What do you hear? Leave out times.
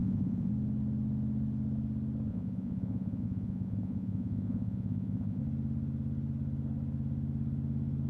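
1974 Chevrolet Corvette's V8 engine running steadily at cruising speed with no revving, heard from the open cockpit with the top off. The owner says it runs rough in the cold, with the engine not yet up to temperature.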